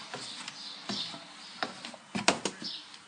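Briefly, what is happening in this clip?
Footsteps going down steep wooden stairs: a series of uneven knocks, about eight of them.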